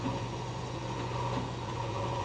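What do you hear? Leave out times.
Diesel engines of a JCB 3DX backhoe loader and a Mahindra 575 DI tractor running steadily side by side while the backhoe works, with a continuous low hum.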